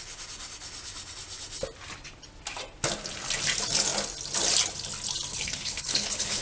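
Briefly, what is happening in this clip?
Tap water running into a stainless steel kitchen sink as a scrubbed pot is rinsed.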